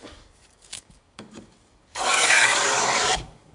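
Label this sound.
hand plane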